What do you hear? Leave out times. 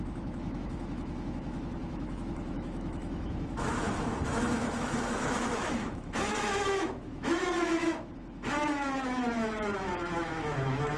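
Winch pulling its cable under load: a steady low hum.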